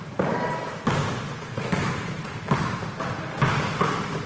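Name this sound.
basketball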